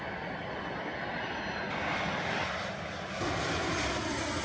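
Jet airliner on approach, its engines a loud, steady rush of noise that shifts abruptly in tone twice.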